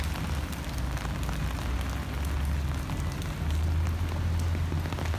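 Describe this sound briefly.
Steady rain falling, with scattered sharp drop hits over a low rumble.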